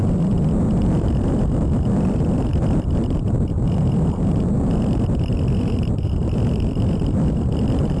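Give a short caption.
Wind rushing over the onboard camera's microphone on a Multiplex Cularis model aircraft in flight.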